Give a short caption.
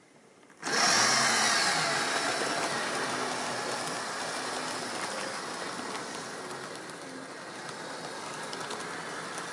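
Tri-ang model train running on its track: the locomotive's electric motor whirs and the wheels rattle over the rails.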